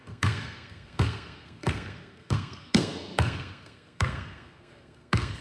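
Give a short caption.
Basketballs bouncing on a hardwood gym floor during dribbling drills.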